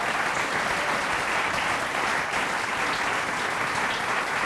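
Theatre audience applauding steadily at the end of a performance: a dense, even mass of many hands clapping.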